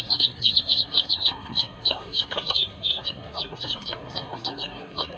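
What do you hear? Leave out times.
Chickens calling.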